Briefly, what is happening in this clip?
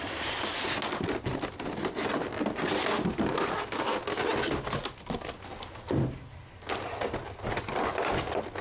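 Stiff clear plastic blister packaging and a cardboard box being handled: a run of clicking, crinkling plastic.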